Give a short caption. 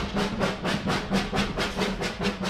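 1910 Vulcan 0-4-0 narrow-gauge steam locomotive getting under way up a steep grade.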